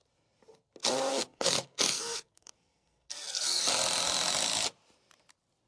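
A handheld power drill run in three short bursts, then held on for about a second and a half.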